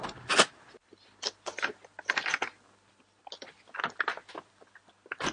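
Hand assembly of an IAME X30 two-stroke kart engine: quick, irregular clicks and clatters of a hand tool and metal engine parts. The sound comes in short bursts that cut off abruptly several times.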